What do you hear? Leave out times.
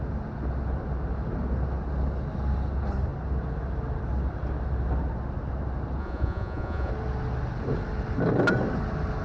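Tow truck engine idling steadily.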